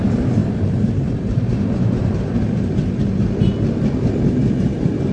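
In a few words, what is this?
passenger train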